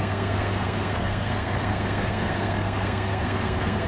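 Steady drone of bakery machinery running: a constant low hum under a broad rushing noise, with no change in level.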